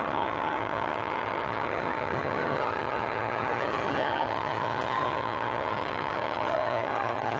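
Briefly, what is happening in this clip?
Busy fencing-hall ambience: a steady wash of overlapping voices and calls from teams and spectators, broken by repeated sharp knocks of fencers' feet stamping on the piste.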